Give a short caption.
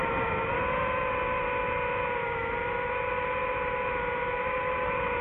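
DJI FPV drone's motors and propellers whining steadily in flight. The pitch wavers with motor speed and dips briefly several times.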